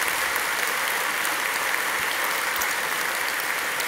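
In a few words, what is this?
applause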